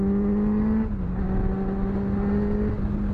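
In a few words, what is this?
motorcycle engine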